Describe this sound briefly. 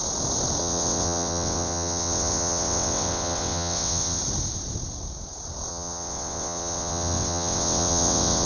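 Heavy surf breaking on a sandy beach, a steady rush that swells and eases as each set of waves comes in, with wind on the microphone.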